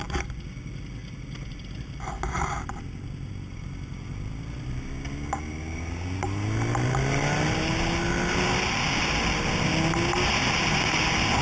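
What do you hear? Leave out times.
Motorcycle engine heard from the rider's helmet.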